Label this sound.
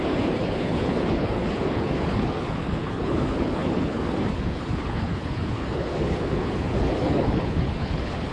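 ocean waves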